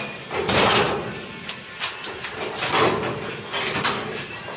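Caster wheels of a dolly loaded with a car body shell rolling over small stones on the garage floor: a gritty rolling rumble that swells and fades in several pushes.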